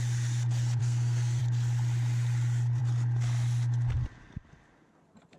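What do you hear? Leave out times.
Metal lathe switched on and running with a steady low hum, spinning a step-roll wheel while an abrasive is held against it to polish its edges, adding a scratchy hiss over the hum.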